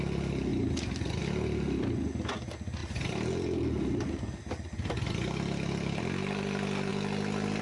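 Honda B20 inline-four engine revving up and down several times, with a few sharp knocks, then dropping to a steady idle about six and a half seconds in.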